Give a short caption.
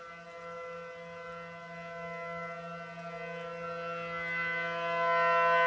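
1962 Federal Signal Model 7T outdoor warning siren sounding a steady tone for a tornado warning.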